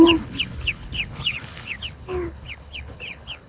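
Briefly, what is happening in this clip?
Ducklings peeping.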